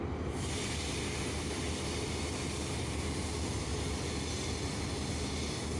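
Compressed air hissing out of a diesel locomotive's air system, starting abruptly about half a second in and cutting off sharply near the end, over a steady low diesel engine rumble.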